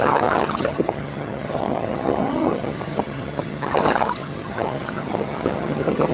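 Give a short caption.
Small zander thrashing at the water's surface beside an inflatable kayak as it is drawn in and taken by hand, in irregular bursts of splashing.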